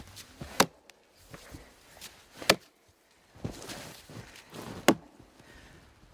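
Axe chopping into a log lying on the ground: three sharp strikes about two seconds apart, cutting the notch from the other side to sever the log.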